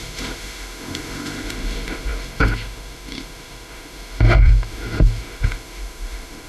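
Dirt bike engines idling, with several short loud bursts like throttle blips.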